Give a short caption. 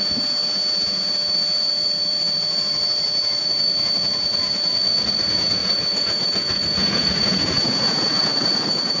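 Passenger train hauled by an EP07 electric locomotive rolling into the station close by, the coaches rumbling past with a steady high-pitched brake squeal as it slows.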